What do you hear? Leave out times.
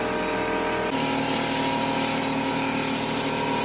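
Electric pancake air compressor running steadily with the hiss of compressed air from a drywall texture hopper gun spraying texture onto a wall.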